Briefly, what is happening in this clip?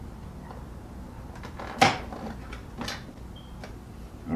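Scattered plastic clicks and knocks from handling a countertop vacuum sealer and its bag.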